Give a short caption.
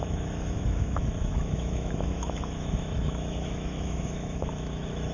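Small waves lapping and sloshing against a camera held at the waterline beside a sailboat's hull. A steady low hum runs underneath, with a few light clicks.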